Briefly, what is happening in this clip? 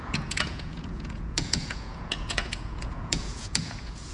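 Irregular clicks, taps and knocks of hand tools being worked and handled at a car's front wheel, over a steady low hum.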